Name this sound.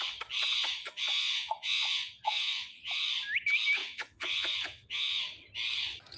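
parrot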